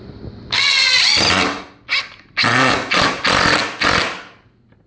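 Ridgid GEN5X 18-volt brushless impact driver running in trigger bursts as it drives into a wooden board: one run of about a second, then four or five short bursts.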